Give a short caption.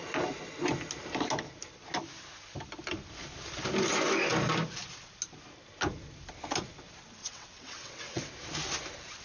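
Mini metal lathe running with a brass part in its chuck: a steady motor whine with a high-pitched tone.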